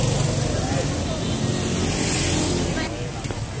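Street traffic: a motor vehicle engine runs steadily close by for about three seconds, then fades.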